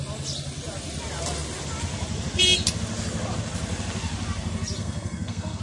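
A vehicle engine running with a steady low rumble, and a short, loud horn toot about two and a half seconds in.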